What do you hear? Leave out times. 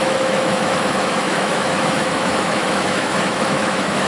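Factory machinery running: a steady, loud rushing noise with a faint hum under it, unchanging throughout.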